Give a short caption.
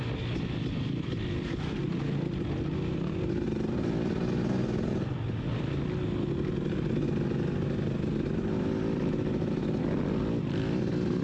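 Two-stroke dirt bike engine, a Husqvarna TC250, running along a trail. Its pitch rises and falls continually as the throttle is worked.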